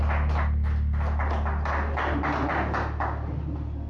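Scattered applause from a small studio audience after a bandoneon performance, thinning out and fading over about three seconds, over a steady low electrical hum.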